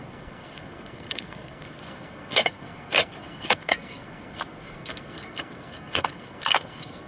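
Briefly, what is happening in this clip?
Folding steel shovel chopping into stony turf.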